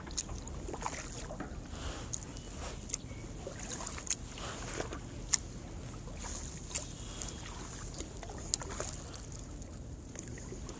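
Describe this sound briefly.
Kayak paddling on calm water: the paddle dipping and dripping.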